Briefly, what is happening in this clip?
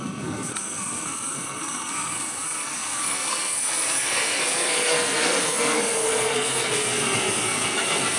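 Electric passenger trains passing close on an electrified line. A double-deck regional train approaches with a steady high whine, growing louder until it runs past with rolling wheel-on-rail noise.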